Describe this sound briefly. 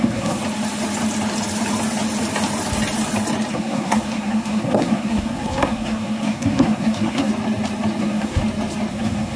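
Steady hum of a running household appliance, with scattered clicks and knocks of things being handled.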